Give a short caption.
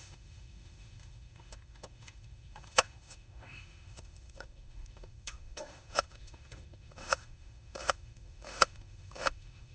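A kitchen knife slicing onions on a steel plate, the blade clicking sharply against the metal at an irregular pace over a steady low rumble.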